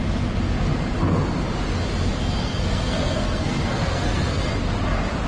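Steady low rumble of background noise in a busy fish market, with faint distant voices.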